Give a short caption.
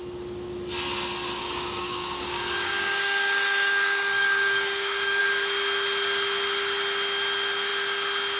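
Woodworking machines running: a table saw hums steadily.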